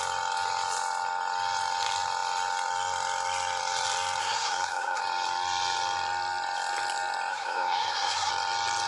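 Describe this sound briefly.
UM328 two-stroke brushcutter engine running steadily with a high, even whine. Its 2.4 mm nylon trimmer line is cutting grass down to the soil.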